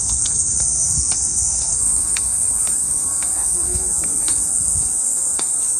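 A steady high-pitched hiss in the background, with a few faint ticks and a low rumble beneath it.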